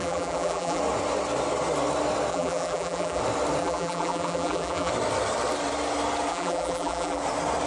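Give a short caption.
Steady mechanical whirring and rumble from running RC model trucks or construction machines.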